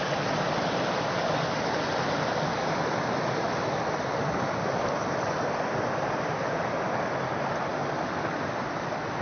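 Small shallow creek running over rocks, a steady rush of water that grows a little fainter near the end.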